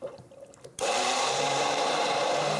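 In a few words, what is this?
immersion blender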